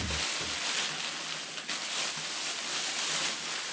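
Thin plastic grocery bags rustling and crinkling as they are handled and unpacked, with a few soft knocks in the first second as items are set down.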